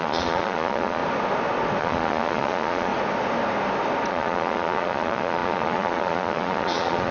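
Steady, loud machinery hum and rumble of an icebreaker working through pack ice, with ice grinding against the hull. Two brief high squeaks come about half a second in and again near the end.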